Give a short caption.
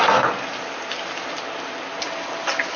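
Cream sauce sizzling and bubbling in a hot frying pan as spaghetti is stirred and tossed in it with metal tongs, with clicks of the tongs against the pan. It comes in three bursts.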